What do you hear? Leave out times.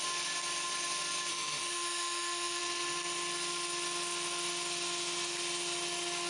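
Viccam stone CNC router's spindle engraving a wet marble slab, its bit grinding into the stone: a steady whine at several fixed pitches over an even hiss.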